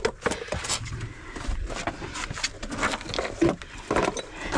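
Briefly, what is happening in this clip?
A caver crawling over loose gravel and rubble in a low cave crawlway: irregular scraping and crunching of stones.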